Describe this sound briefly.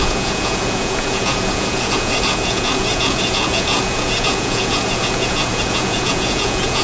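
Hot air rework station blowing with a steady hiss and a thin high whine while desoldering a laptop power jack.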